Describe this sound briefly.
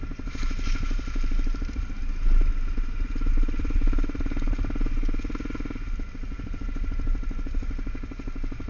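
Honda CRF250L's single-cylinder four-stroke engine running steadily as the dirt bike rides along a trail.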